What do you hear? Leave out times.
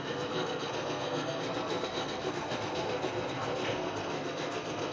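Singer Talent domestic sewing machine running steadily while sewing a zigzag overcast stitch along a fabric edge.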